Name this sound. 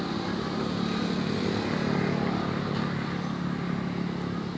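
locomotive engine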